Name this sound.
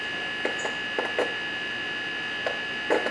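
hum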